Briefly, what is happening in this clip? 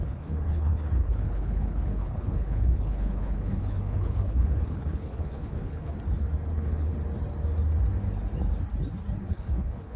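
Lifting machinery of a vertical-lift road bridge running steadily as the span rises, a low hum under a gusty rumble that swells and dips irregularly.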